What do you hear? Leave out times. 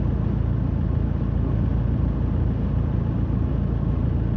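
Steady low rumble of a gale and rough breaking surf, heard muffled from inside a parked car.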